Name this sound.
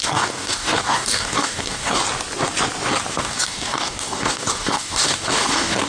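crushed ice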